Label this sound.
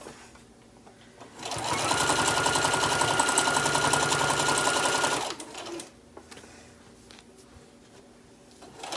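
sewing machine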